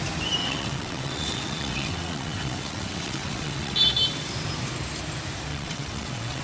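Busy street ambience: a steady low rumble of traffic with indistinct background voices. A few brief high metallic pings sound, the clearest about four seconds in.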